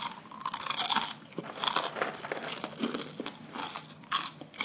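Popcorn being bitten and chewed close to a condenser microphone: a run of irregular crunches.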